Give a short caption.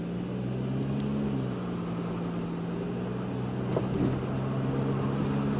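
Car engine heard from inside the cabin.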